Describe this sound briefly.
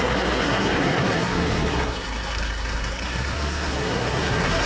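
Kubota M5-091 tractor's four-cylinder diesel engine working as it pushes snow with a front snow pusher, its pitch and loudness rising and falling several times as it drives back and forth.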